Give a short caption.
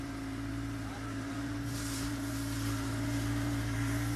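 Motorboat engine running at a steady cruising speed, a constant drone with no change in pitch.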